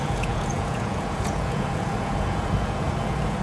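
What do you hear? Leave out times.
Steady low background rumble with a faint steady whine. Over it come scattered faint small clicks as plastic parts of an opened smartphone are handled and pressed into place.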